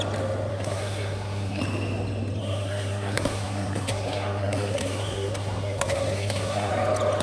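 Badminton doubles rally: repeated sharp hits of rackets on the shuttlecock and short shoe squeaks on the court mat, over a steady low hum.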